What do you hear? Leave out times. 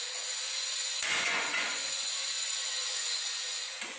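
Aluminium frame tubing handled on a concrete floor.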